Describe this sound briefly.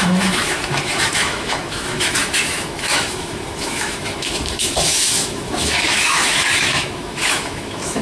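Scissors cutting a circle out of a sheet of paper: a quick run of snips and rasping cuts, with the paper rubbing as it is turned.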